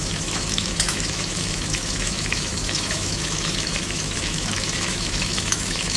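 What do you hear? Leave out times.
Curry leaves sizzling and crackling in hot oil in a non-stick wok.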